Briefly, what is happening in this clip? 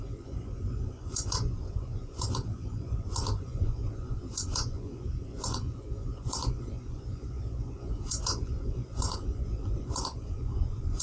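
Computer mouse buttons clicking.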